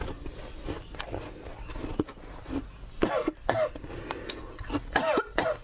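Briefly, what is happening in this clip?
Close-up chewing and crunching of soft ice, with many short crisp crunches.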